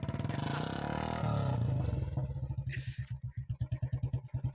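Royal Enfield Classic 350's single-cylinder engine revving hard with the rear wheel spinning in mud, then dropping back about halfway through to an even thump of separate beats, about eight a second.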